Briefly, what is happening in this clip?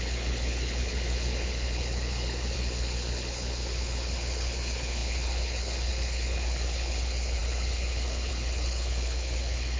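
Hercules forced-rotation dual-action polisher running steadily, its motor giving a constant hum and whine as the spinning foam pad buffs a boat hull.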